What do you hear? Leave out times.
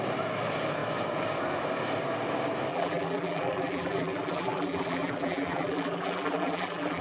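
Several dirt-track race cars running at speed, their engines at high revs, with the pitch rising and falling as they go through the turns.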